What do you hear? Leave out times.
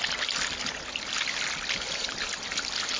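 Liquid trickling and splashing as it is poured from a bamboo tube over cooked fish and leaves in a woven basket.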